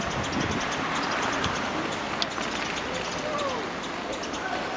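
Busy street ambience: a steady wash of outdoor noise with indistinct voices of people nearby, a few voice fragments rising out of it about two-thirds of the way through.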